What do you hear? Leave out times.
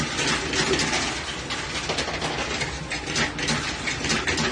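Coin-pusher arcade machine in play: many quick clinks and clicks of peso coins dropping in and sliding against each other on the pusher shelves, over a steady low mechanical hum.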